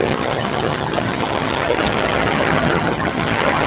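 Gentle lapping and trickling of calm sea water around a sea kayak, with a few faint paddle splashes near the end.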